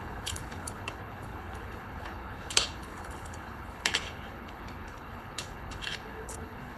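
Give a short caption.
Hands handling things on a desk: scattered light clicks and taps over a steady low room hum.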